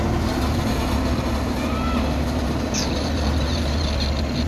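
Steady low diesel engine rumble from a distant wheel loader working a construction site.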